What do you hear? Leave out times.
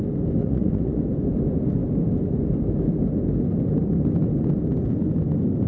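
Airbus A320-200's jet engines at takeoff thrust, heard from inside the cabin: a loud, steady low roar through the takeoff run and into the initial climb.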